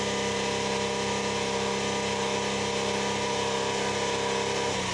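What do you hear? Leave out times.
2009 Holden Commodore's 3.6-litre V6 free-revving with no load while parked.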